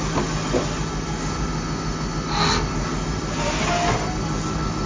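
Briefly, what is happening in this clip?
CNC milling machine cutting a red-painted metal casting with a small end mill: a steady metallic cutting noise over the machine's hum.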